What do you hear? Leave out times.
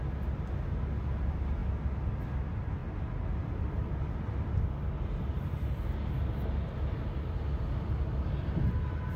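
Steady low rumble of road noise inside a car cruising at highway speed.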